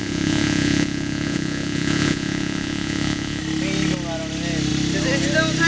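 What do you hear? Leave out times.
A four-wheeler (ATV) engine running while pulling a rider on a car hood by a rope.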